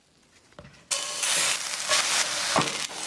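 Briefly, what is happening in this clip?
Kitchen prep sounds: a knife chopping on a wooden cutting board, in a long run of sharp knocks and thunks.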